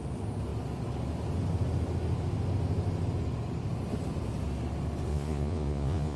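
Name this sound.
bus engine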